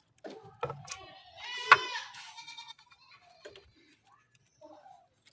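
A few sharp clicks and knocks from hands working among the engine-bay wiring, the loudest about two seconds in. Around that same moment a drawn-out animal call sounds in the background.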